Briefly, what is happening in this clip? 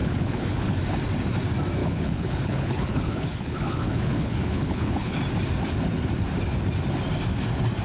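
Container freight train's loaded flat wagons rolling past close by: a steady heavy rumble of wheels on rail.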